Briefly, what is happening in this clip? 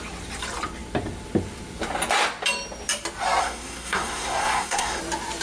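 Metal spoon stirring rice in water in an aluminum pot, with irregular scrapes and clinks against the pot's bottom and sides.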